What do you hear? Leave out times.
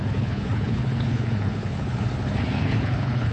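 ATV engine running steadily while riding along a trail.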